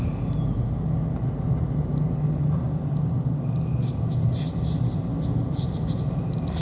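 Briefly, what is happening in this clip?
Steady low rumble of a moving vehicle heard from inside, with light clicks and rattles scattered through it.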